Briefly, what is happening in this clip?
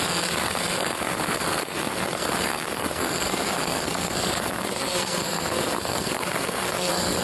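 DJI Phantom quadcopter's motors and propellers running in flight, heard through the onboard camera's microphone along with rushing air.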